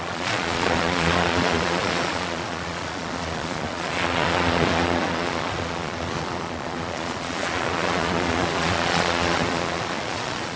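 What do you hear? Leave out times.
Ocean surf: waves washing in.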